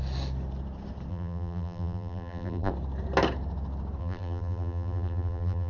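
Rope rustling and handled as a wing tiedown is untied from its ring, with a sharp knock about three seconds in. A steady low engine drone runs underneath throughout.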